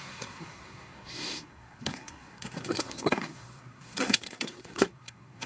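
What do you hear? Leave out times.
Irregular metallic clicks, rattles and knocks of hands and tools working at the open wiring panel of an outdoor AC condenser, over a faint low steady hum.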